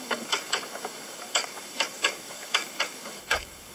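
Wooden spinning wheel clicking as it is worked: sharp, uneven clicks at roughly two a second, with two louder clicks near the end.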